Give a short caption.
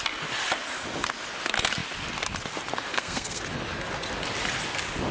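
Ice hockey play: skate blades scraping the ice, with frequent sharp clacks of sticks and puck, a few louder knocks among them.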